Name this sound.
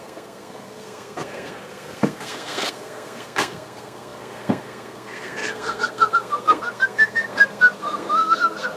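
whistling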